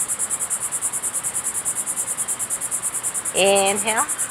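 Insects chirping in the grass: a steady, high-pitched pulsing trill at about eight pulses a second.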